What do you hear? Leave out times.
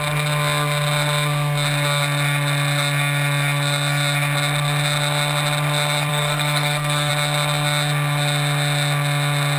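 Electric motor and propeller of a Multiplex Xeno RC plane in flight, heard from a camera mounted on the airframe.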